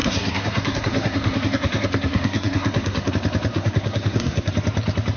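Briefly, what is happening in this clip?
Tekken 200 motorcycle engine idling steadily, a fast even low pulse with no revving.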